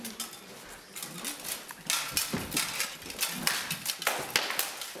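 Rattan swords striking armour and each other in armoured combat: a fast, irregular string of knocks and clacks that starts about two seconds in.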